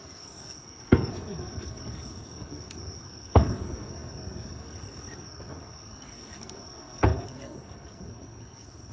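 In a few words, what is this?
fireworks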